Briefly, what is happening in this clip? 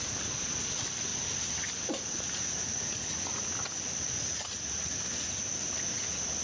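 A steady, high-pitched insect drone over a constant rushing of water, with a few light footsteps on stones.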